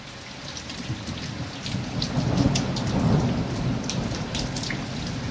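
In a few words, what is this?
thunderstorm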